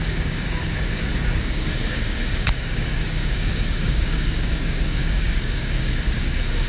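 Steady drone of a jump plane's engine and rushing air heard inside the cabin, with one sharp knock about two and a half seconds in.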